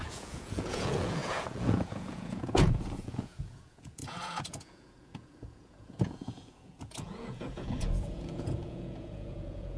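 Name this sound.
car engine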